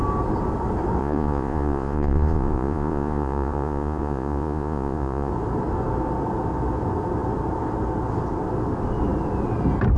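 Tokyu 9000 series electric train with Hitachi GTO-VVVF control, running: a steady rumble of wheels on rail with two heavy thumps, one about two seconds in and one near the end. Just before the end a faint tone falls in pitch.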